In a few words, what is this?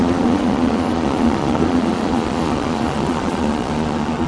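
engine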